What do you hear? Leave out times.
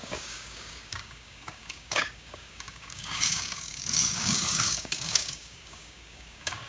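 Diecast pullback toy cars being handled on a wooden shelf: scattered clicks and knocks.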